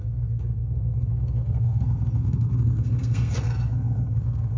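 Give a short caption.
Modified Shelby GT500's supercharged V8 idling steadily with a deep, even exhaust note.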